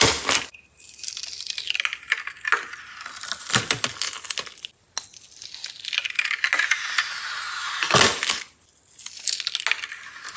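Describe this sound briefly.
Crackly tearing and crinkling of a thin glitter-coated film as it is peeled off a hard plastic heart-shaped mold, with sharp little snaps. It comes in several short takes separated by brief gaps, and the last stretch is the densest and loudest.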